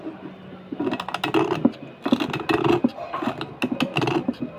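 Small knife blade scraping along a slate pencil in a quick run of short, crunchy scraping strokes, starting about a second in.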